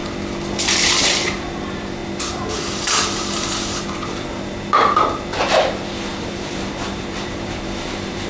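An aerosol spray can gives a few short hisses, with sharp metallic clinks and knocks against a metal plate, all over a steady low hum.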